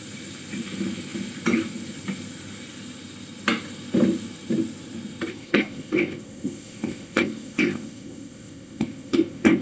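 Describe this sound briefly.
Pointed gourds sizzling in oil in a steel pan while a spoon scrapes and knocks against the pan as they are stirred with salt and turmeric.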